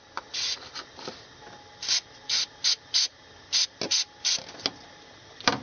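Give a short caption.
Aerosol can of carburetor and choke cleaner sprayed in a long series of short squirts onto a cylinder head's intake gasket surface to clean it.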